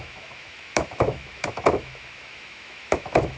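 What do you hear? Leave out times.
Gloved punches landing on an Everlast Powercore free-standing punching bag.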